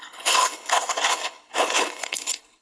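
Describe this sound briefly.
Paper liners of ring molds crinkling and rustling as sponge-cake bases are pressed down into them, in three bursts of dry crackle.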